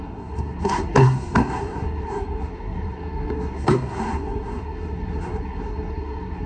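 A few sharp knocks on a hard surface: two close together about half a second in, a third about three and a half seconds in, with lighter taps and clicks around them.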